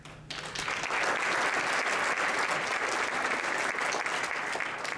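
Audience applauding, starting suddenly about half a second in and dying away near the end.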